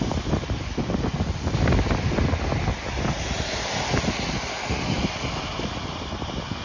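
Wind buffeting the microphone over the rumble of a car driving along a wet road, with a hiss of tyres on wet tarmac swelling about three and a half seconds in as another car passes close by.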